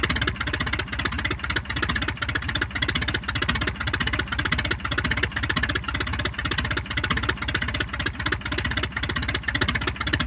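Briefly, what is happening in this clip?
A de Havilland Tiger Moth's single four-cylinder inverted inline piston engine, heard from outside the aircraft, ticking over steadily with a fast, even beat of firing strokes and no revving.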